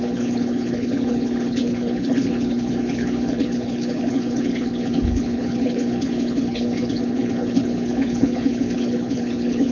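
Steady mechanical hum of a small motor running, even in pitch and level, with a faint hiss above it. A brief low thump about five and a half seconds in.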